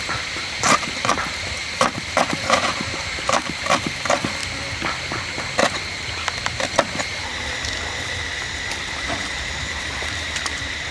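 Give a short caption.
Cleaver chopping red chilies and garlic on a wooden cutting board.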